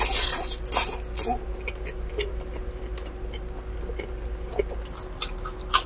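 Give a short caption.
Close-miked eating of roast chicken off the bone: wet mouth clicks and smacks of biting and chewing, with a few longer slurping bursts, over a faint steady hum.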